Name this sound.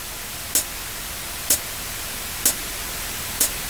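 clock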